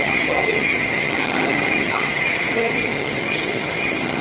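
Rainforest insects making a steady high drone, with a fainter insect chirping pulsing about twice a second above it and a few faint scattered calls.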